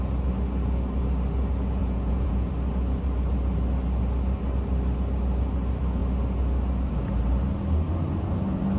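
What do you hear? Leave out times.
Steady low engine hum from inside the cabin of a 2017 Gillig BRT 40-ft transit bus, idling while stopped.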